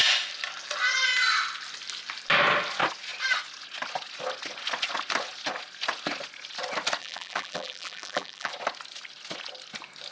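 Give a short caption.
A spoon knocking and scraping against a cooking pot as coriander is stirred into simmering chicken stew: a quick run of sharp knocks.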